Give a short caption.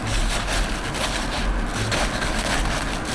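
Kitchen paper towel rustling and crinkling as it is rubbed over smoked meat on a wire grate.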